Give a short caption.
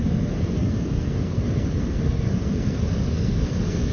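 Steady rushing of river water spilling over a low weir, heavy in the low rumble.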